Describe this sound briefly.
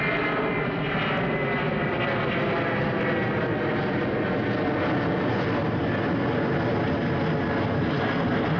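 The twin Pratt & Whitney PW4000 turbofans of a Korean Air Airbus A330-300 at takeoff power as it climbs out overhead.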